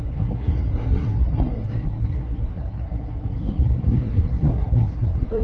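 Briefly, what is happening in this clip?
Yokosuka Line commuter train running, heard from inside the carriage: a steady low rumble of wheels on rails with a few short knocks.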